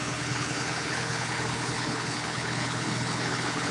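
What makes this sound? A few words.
car engine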